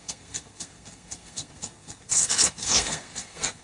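Antique French mantel clock's movement ticking faintly and evenly, about four ticks a second. A short, louder rustling noise comes a little past halfway.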